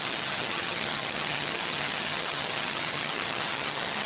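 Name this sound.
car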